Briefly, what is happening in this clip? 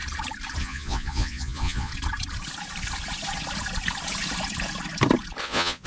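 Tap water running and splashing into a sink while a fish is cleaned under it.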